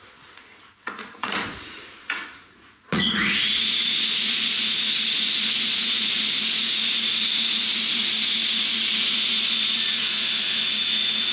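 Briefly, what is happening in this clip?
A few knocks of wood on the saw table.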